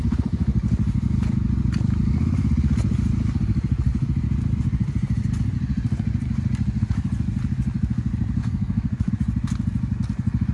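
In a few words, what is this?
motorcycle engine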